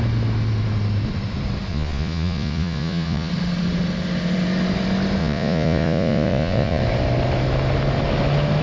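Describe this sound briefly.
BMW motorcycle engine running under way, its pitch climbing and dropping with the throttle.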